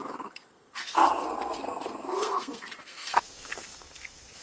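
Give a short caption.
A small long-haired dog growling in three drawn-out bursts while tugging a rubber ring toy.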